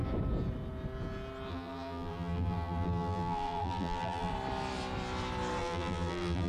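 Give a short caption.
The 52cc Taurus gas engine and propeller of a large RC Extra 330L aerobatic plane droning in flight overhead, its pitch slowly rising and falling as the plane moves and the throttle changes.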